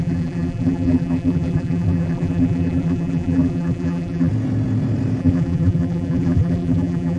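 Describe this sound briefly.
Airliner cabin noise during the climb after take-off: the jet engines and airflow make a loud, steady roar with a low drone underneath, heard from inside the cabin.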